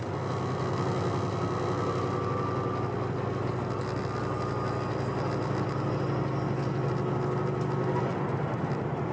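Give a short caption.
Semi-truck's diesel engine droning steadily at highway cruising speed, heard from inside the cab along with tyre and road noise.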